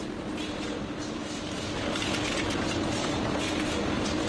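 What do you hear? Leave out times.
Matchstick-making machine running, a loud continuous rattling clatter of its rollers and splint-carrying slats over a steady low tone. The loudness shifts up and down in steps a few times.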